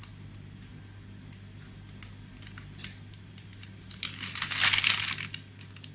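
Plastic piping bag crinkling as it is handled and squeezed, loudest for about a second near four and a half seconds in, with a few light ticks over a faint steady low hum.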